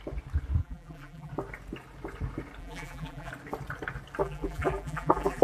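Wooden spatula scraping and tapping thick masala sauce out of a metal pan: faint scattered clicks and scrapes that come quicker and louder in the second half.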